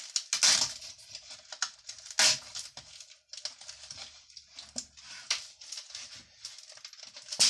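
A cut side panel and its textured covering being ripped off a small bathroom shelf by hand: irregular tearing and crackling, with sharp rips about half a second in and about two and a half seconds in. Near the end there is a louder clatter as the shelf is tipped over.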